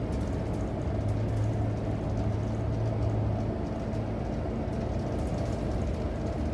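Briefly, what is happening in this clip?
Steady engine and road noise of a CDC Hillsbus city bus cruising, heard from inside the passenger cabin. The low engine hum shifts in pitch a few times.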